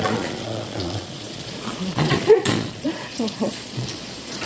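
Tofu cubes deep-frying in hot oil in a wok: a steady sizzle with scattered small crackles and pops.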